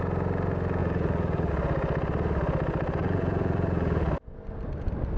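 Motorcycle engine running at a steady speed, its firing pulses even and unchanging, then cut off suddenly about four seconds in.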